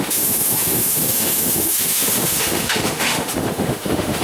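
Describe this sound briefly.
Baldwin steam locomotive hissing steam over a steady low rumble.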